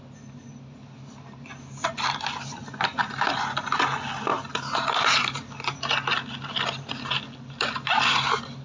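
Paperboard carton being handled and opened by hand: a run of rustles, scrapes and sharp clicks of the cardboard flaps, starting about one and a half seconds in and stopping about a second before the end.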